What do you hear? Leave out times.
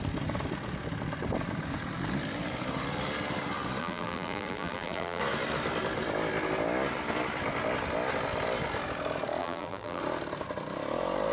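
Small trials motorcycle engine running at low revs, with short blips of the throttle that rise and fall in pitch as the bike is ridden slowly over obstacles.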